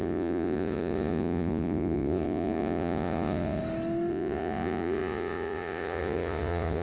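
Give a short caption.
Late model stock car's V8 engine at racing speed, heard from inside the cockpit.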